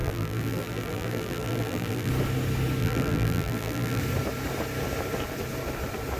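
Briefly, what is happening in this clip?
Motorboat running at steady cruising speed: a constant engine drone with water rushing along the hull and wind buffeting the microphone.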